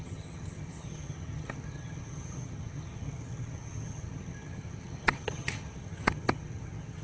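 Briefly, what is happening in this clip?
Insects calling in a steady, high, pulsing chorus.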